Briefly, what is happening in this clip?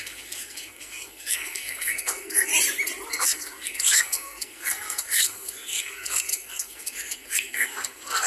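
Cormorant chicks calling from the nest: a quick, irregular run of short high squeaks and clicks.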